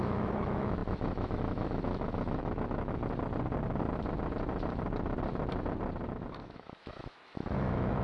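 Loud, steady crackling static from a trail camera's microphone, which the uploader puts down to the camera's low batteries. It drops out briefly about six and a half seconds in.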